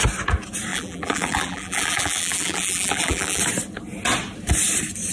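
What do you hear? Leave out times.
Plastic card sleeves and rigid card holders being handled: intermittent rustling and crinkling.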